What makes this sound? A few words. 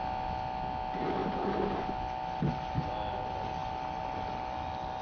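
motor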